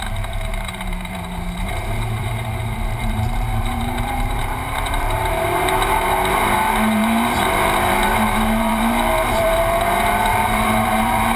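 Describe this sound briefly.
Ferrari 458 Challenge's 4.5-litre V8, heard from inside the cockpit, driven hard.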